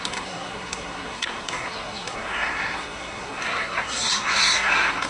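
A couple of short, rough animal calls close together about three and a half seconds in, with a fainter one a little before, over steady outdoor background noise and a few light clicks.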